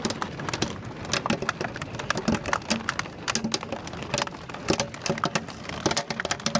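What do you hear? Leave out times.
Hail and heavy rain pelting a window, a dense, steady clatter of hard impacts.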